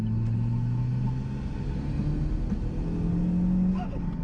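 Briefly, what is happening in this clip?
Cruze's 1.4-litre turbocharged four-cylinder with an upsized Bad News Racing turbo, heard from inside the cabin while driving.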